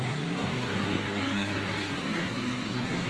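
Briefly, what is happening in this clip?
Steady low hum of a running motor or engine, even and unchanging.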